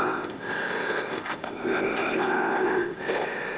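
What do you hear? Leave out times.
Heavy, congested breathing close to the microphone from a man with a head cold, in about five slow breaths, with a few faint clicks of small connector plugs being handled.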